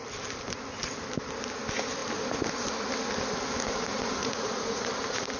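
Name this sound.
honeybee swarm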